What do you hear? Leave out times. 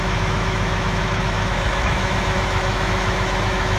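Truck-mounted crane's engine running steadily.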